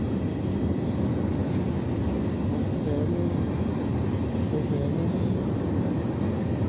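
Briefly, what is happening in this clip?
Freight train of open-top gondola cars rolling past, a steady loud noise of steel wheels running on the rails.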